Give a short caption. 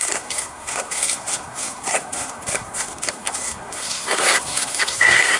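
Garden hose spray hitting a WHILL Ri mobility scooter: a steady hiss of water with crackling spatter on the seat and body, and a few louder splashing bursts along the way.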